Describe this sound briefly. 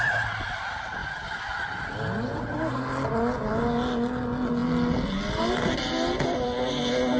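Drift cars sliding through a corner, their engines revving up and down hard with tyres screeching. The sound cuts off abruptly a few times.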